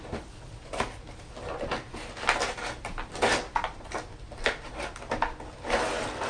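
Cardboard lid of a science kit box being worked loose and slid off by hand: scattered scrapes, rubs and light taps of cardboard, getting busier from about one and a half seconds in.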